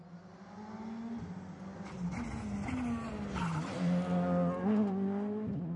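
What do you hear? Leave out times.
Rally cars driven hard: engines rev up and drop back through gear changes as each car goes by, several passes one after another with abrupt breaks between them.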